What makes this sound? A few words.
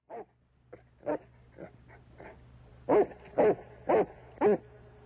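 dog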